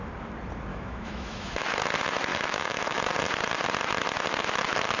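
A string of small firecrackers going off, a rapid, continuous run of cracks packed too closely to count, starting a little under two seconds in and lasting about three and a half seconds.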